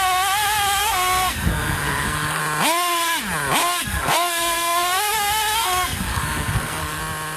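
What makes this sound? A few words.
RC nitro engine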